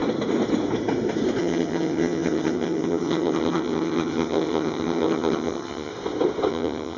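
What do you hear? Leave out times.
A green Oigawa Railway electric train running past on the station tracks, its wheels clattering over the rail joints.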